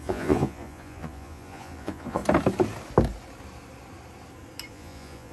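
Plastic reptile rack tub being handled: a sharp knock, scraping and clattering, and a heavy thump about three seconds in, then only a few faint ticks.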